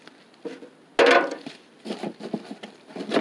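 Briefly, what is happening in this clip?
A car's fender well cover being worked loose and dragged out of the wheel well. First a few scattered knocks and clicks.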